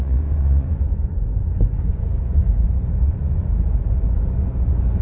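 Steady low rumble of a vehicle driving slowly: engine and road noise with an even drone.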